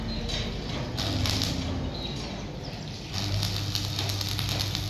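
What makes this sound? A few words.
arc welder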